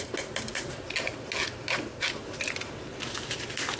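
Small diamond-painting drills clicking as they are tipped out of a plastic sorting tray into a small plastic zip bag: an irregular run of light, sharp ticks, thinning out toward the end.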